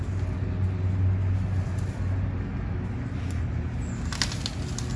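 Steady low mechanical hum, like a running engine. About four seconds in comes a brief rustling of leaves and plants as a puppy moves through the bushes.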